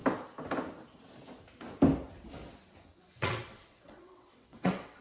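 About five separate knocks and bangs, the loudest about two seconds in, as a toy kitchen's cupboard door is opened and shut.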